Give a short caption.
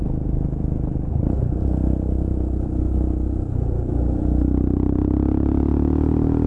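Royal Enfield Himalayan's 411 cc single-cylinder engine running through a Red Rooster aftermarket exhaust with the dB killer removed, while riding.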